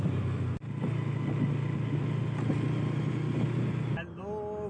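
Honda CG125's single-cylinder four-stroke engine running steadily while the motorcycle is ridden along, with a brief break about a second in. Near the end the engine sound stops and a voice begins.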